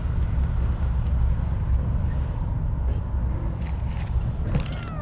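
A steady low rumble throughout, with two short meows from a calico cat, one just after the start and one near the end, each rising and falling in pitch.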